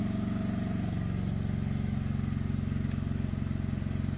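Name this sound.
buggy engine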